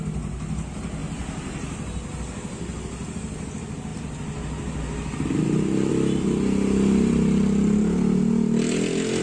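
Yamaha Xeon GT scooter's single-cylinder engine running through an aftermarket Pro Liner exhaust: a steady low note, then about five or five and a half seconds in it revs up louder as the scooter pulls away.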